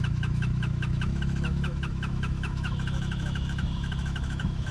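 Honda Recon 250 ATV's single-cylinder engine being turned over or run, a steady mechanical churn with even ticking beats about seven a second, after the machine was driven into deep water and flooded.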